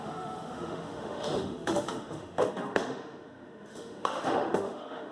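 Bowling alley din with several sharp, hard knocks between about two and four and a half seconds in, the clack of bowling balls and pins.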